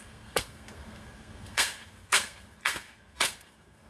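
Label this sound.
baton strikes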